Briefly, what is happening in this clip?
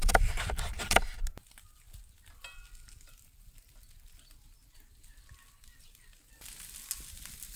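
A chef's knife chopping tomatoes on a wooden cutting board.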